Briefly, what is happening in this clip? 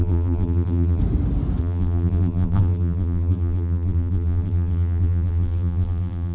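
Suzuki Mehran's 800 cc engine heard from inside the cabin while driving, a steady low drone with road noise.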